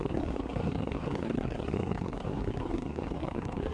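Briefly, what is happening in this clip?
Motorcycle cruising at a steady road speed: the engine's running is mixed into heavy wind rush on the camera microphone, the level staying steady throughout.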